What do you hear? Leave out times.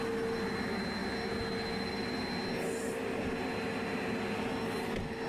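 Bissell upright carpet cleaner switched on.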